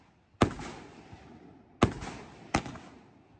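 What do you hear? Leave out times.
A 12-shot 500 g firework cake firing its shots one after another.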